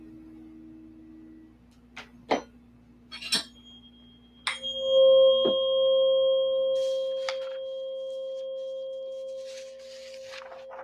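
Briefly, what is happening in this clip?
Tuning forks ringing as pure steady tones.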